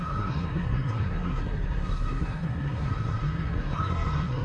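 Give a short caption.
Loud backup alarm of a heavy truck beeping in a steady repeating pattern as the truck reverses, over the low rumble of its running engine.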